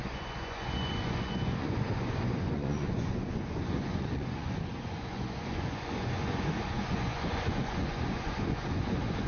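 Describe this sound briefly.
Steady low rumble of a train.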